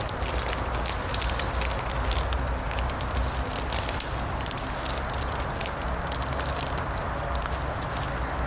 cracking brush action, Polesie, Łódź, Poland - cracking brush action, Polesie, ?ód?, Poland
the sound of walking through dead brush made during a sound workshop in Lodz organized by the Museum Sztuki.
4 April